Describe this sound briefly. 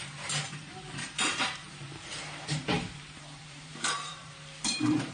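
A spatula stirring and scraping okra and fried potato pieces with spices in a pan, knocking sharply against the pan at irregular moments, over a light sizzle of frying.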